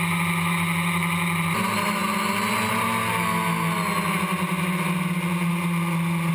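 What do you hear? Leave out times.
Multirotor quadcopter's electric motors and propellers droning steadily, recorded by the camera on board, with a hiss of wind.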